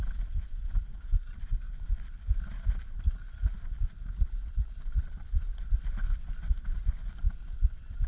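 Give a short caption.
Continuous loud low rumble of wind buffeting and jolts on an action camera's microphone while riding a cyclocross bike over bumpy grass.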